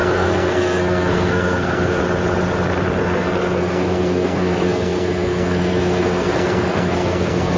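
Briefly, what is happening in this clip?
Motorboat engine running steadily under way, with wind noise on the microphone.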